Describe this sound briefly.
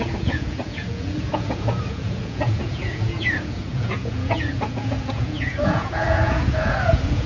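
Poultry calling: a scatter of short chirps and clucks.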